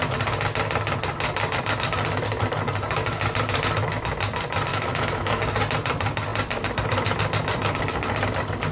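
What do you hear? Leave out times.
Wooden spinning wheel running steadily as yarn is spun: a continuous rapid clicking and whirring from the turning flyer and bobbin.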